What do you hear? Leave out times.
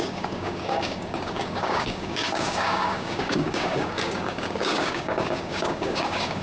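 Cardboard box being handled and pried open: irregular scraping, rubbing and light knocks of cardboard on cardboard as a stiff inner tray is worked out of its sleeve.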